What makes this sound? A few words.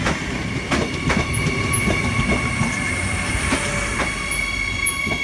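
train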